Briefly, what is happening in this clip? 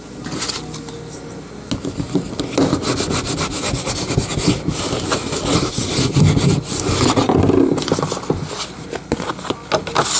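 A bone folder rubbed back and forth over paper glued onto a journal cover, burnishing it down so it sticks firmly. The rubbing and scraping strokes are irregular, mixed with paper handling and a few sharp clicks.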